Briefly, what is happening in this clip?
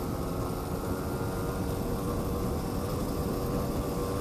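Dual-sport motorcycle engine running at a steady cruising speed over a dense low rumble, its pitch rising a little past the midpoint.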